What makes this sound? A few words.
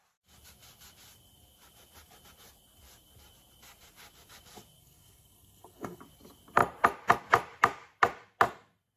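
mallet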